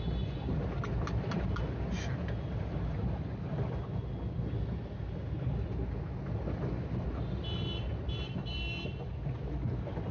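Steady low rumble inside a Maruti Suzuki Swift Dezire's cabin as it creeps through floodwater, with a few sharp clicks about one and a half seconds in. Three short high-pitched beeps sound from the traffic about seven and a half seconds in.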